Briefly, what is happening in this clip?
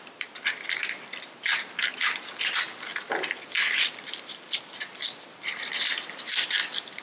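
Tissue-foil origami paper crinkling and crackling under the fingers as it is folded and shaped, in irregular crisp crackles.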